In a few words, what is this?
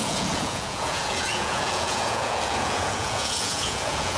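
freight train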